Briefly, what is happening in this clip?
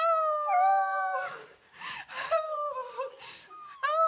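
Corgi puppy howling: several long, high-pitched howls, each held and sliding slightly down in pitch, with short breaks between them.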